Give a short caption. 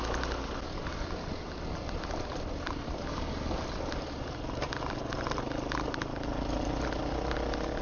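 Motorcycle engine running as it is ridden over a rough off-road trail, with short knocks and rattles from the bumpy ground.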